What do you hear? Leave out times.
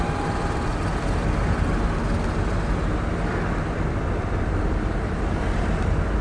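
Road noise inside a moving car's cabin.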